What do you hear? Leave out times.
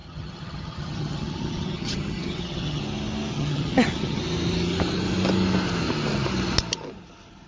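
A motor vehicle's engine running as it drives past close by.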